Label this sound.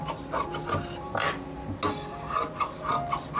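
scissors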